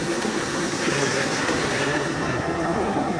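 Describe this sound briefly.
Box truck's engine running close by, a steady low hum with tyre and road noise.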